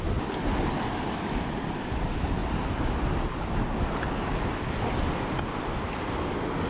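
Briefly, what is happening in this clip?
Ocean surf breaking and washing over a rock platform, with wind buffeting the microphone in a steady rough rush.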